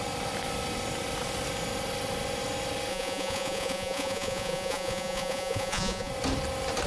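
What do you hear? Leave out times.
Choshi Electric Railway DeHa 801 electric railcar standing with its electrical equipment humming steadily on several held tones.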